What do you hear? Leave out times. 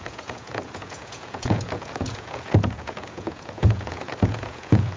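Heavy rain.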